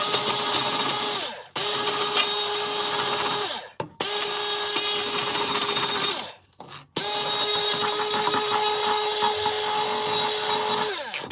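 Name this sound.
stick blender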